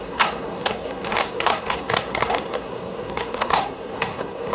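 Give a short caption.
3x3 Rubik's cube being speedsolved.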